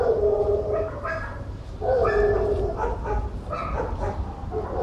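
Cats meowing: several drawn-out meows, each about half a second to a second long.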